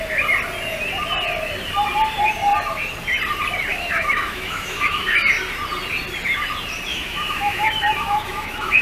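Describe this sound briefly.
Many birds chirping and calling at once: a dense, unbroken chorus of short high chirps with lower, repeated calls mixed in.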